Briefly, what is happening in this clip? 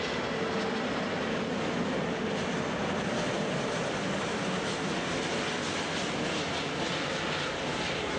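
Airbus A380's four Rolls-Royce Trent 900 turbofan engines on final approach, landing gear down.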